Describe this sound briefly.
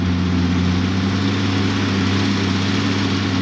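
New Holland TG285's six-cylinder Cummins diesel engine running steadily under heavy load, pulling a five-furrow plough.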